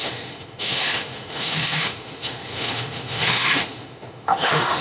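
Cornflakes being crushed by hand in a tray: a dry crackling crunch in repeated strokes, about one a second.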